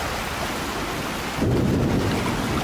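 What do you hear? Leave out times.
Steady rain fading in, with several low rolls of thunder breaking through it.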